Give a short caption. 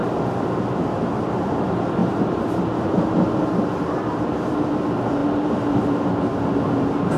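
211 series electric multiple unit running at speed, heard from inside the car: a steady rumble of wheels on rail with scattered sharp knocks.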